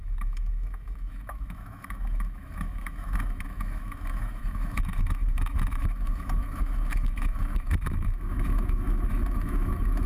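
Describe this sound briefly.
Wind buffeting a bicycle-mounted action camera's microphone while riding among car traffic.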